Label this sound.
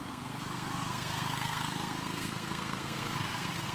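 vehicle engine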